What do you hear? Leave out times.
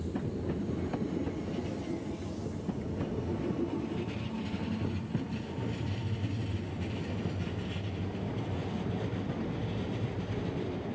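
Merseyrail electric multiple unit pulling out along the platform.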